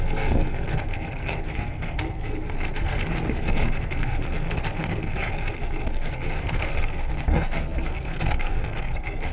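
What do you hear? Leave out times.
Honda Gold Wing motorcycle towing a trailer at road speed, heard from a camera mounted on the trailer: a steady rumble of wind, tyre and engine noise.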